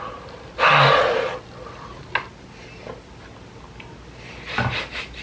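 A man's heavy, breathy breath about a second in, fading over most of a second, while he chews through a mouthful of baguette; a few faint mouth clicks follow later.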